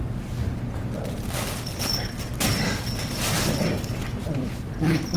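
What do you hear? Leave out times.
Shiba Inu puppies scuffling on a hardwood floor and bumping a fabric cat tunnel: scattered light knocks and scrapes.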